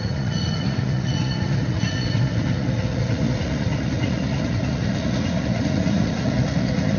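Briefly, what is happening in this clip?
Diesel locomotive's multi-note air horn sounding for the grade crossing as the train approaches.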